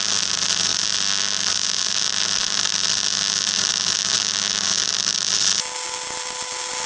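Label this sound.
MIG welder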